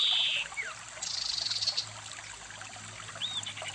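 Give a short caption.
Shallow stream running over rocks, with animal calls repeating over the water.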